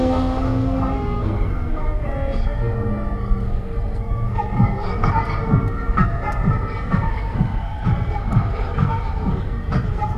Towcester, UK - british motorcycle grand prix 2022 ... moto two ...
british motorcycle grand prix 2022 ... moto two free practice three ... dpa 4060s on t bar on tripod to zoom f6 ...
6 August 2022, ~11:00